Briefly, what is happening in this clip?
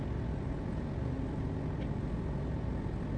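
Steady low rumble aboard a tanker moving slowly under way, with a few faint clicks now and then.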